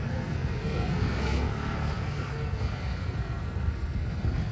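Motorcycle engines running at low speed as the bikes ride past, a steady low engine sound with no break.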